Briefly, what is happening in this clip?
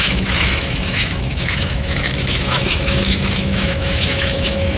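Dry fallen leaves crackling and rustling underfoot as a sheep and dogs move about and scuffle on them, an irregular run of crunches.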